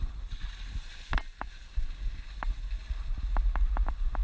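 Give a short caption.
Suzuki Jimny driving on a dirt road, heard from a camera mounted outside on its body: wind buffeting the microphone with a deep rumble over the engine and tyre noise.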